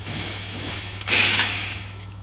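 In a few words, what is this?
breathing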